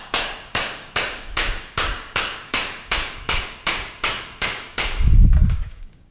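Hammer driving a chisel into a smartphone: sharp, evenly spaced metal blows, about two and a half a second, some fifteen in all. The blows stop near the end, just after a short low rumble.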